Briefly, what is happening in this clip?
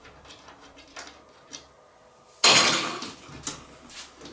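Handling of a PC case's glass side panel as it is unscrewed and freed: faint clicks and rustles.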